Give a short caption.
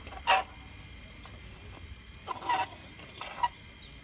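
Shale rocks clicking and clacking as a radio-controlled Caterpillar 349 model excavator's bucket digs into them.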